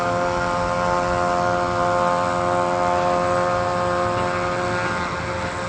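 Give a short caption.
Hand-made RC fan boat's motor and air propeller running at a distance: a steady hum made of several tones that drift slightly in pitch.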